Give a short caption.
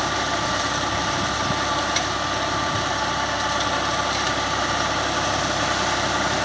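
Al-Ghazi (New Holland) tractor's diesel engine running steadily under load while driving a rotary tiller through the soil, with a steady high whine over the engine noise.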